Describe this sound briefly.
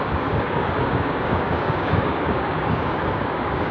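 Steady rushing background noise with a few faint knocks.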